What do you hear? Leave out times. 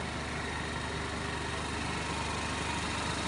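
Twin-screw extruder corn-puff production line running, a steady machine drone of motors with a constant low hum and hiss.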